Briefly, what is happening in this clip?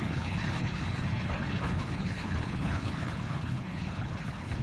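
Loaded bogie china-clay hopper wagons of a freight train rolling past: a steady rumble of wheels on rail with occasional clicks over rail joints.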